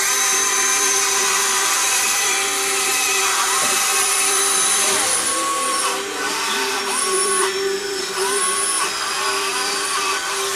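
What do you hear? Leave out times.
Small electric motors and gearing of a radio-controlled Doepke Unit dragline crane whining as the machine swings and works its bucket cables, the pitch rising and falling as the motors speed up and slow down.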